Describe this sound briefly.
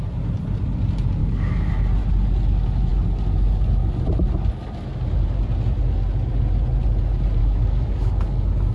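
Rain falling on a car's roof and windows, heard from inside the cabin as a steady hiss over a low rumble.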